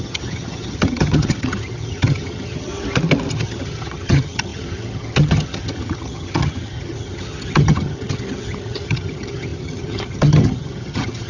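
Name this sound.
plastic bottle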